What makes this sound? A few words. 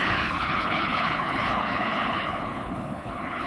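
RC jet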